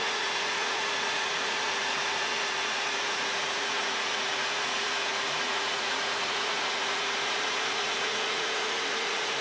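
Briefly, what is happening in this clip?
Homemade CNC router's spindle running steadily as its bit carves grooves into white-faced MDF, together with the rush of the dust-extraction vacuum drawing through the hose beside the bit. A constant whine under a steady rushing noise, with no change in pitch or level.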